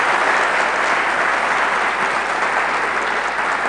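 Audience applauding steadily, clapping in an auditorium at the end of a talk.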